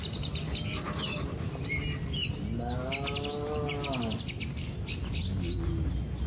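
Small birds chirping and twittering throughout, with one drawn-out cow moo about two and a half seconds in, its pitch rising a little and then falling.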